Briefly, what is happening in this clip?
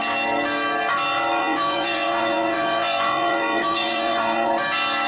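Three swinging church bells in a steel belfry ringing a full peal.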